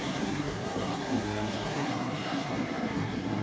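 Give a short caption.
NASCAR Modified race car V8 engines running at speed around a short oval, their pitch rising and falling through the laps.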